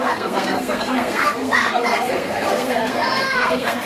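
Several women talking over one another at once: steady, overlapping conversation and chatter with no pause.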